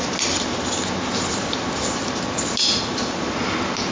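Small plastic clicks and taps as a tube of hand cream is handled and its cap opened. The sharpest click comes about three seconds in.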